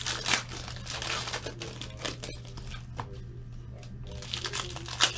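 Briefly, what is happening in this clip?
Foil wrappers of Certified football card packs being torn open and crinkled by hand.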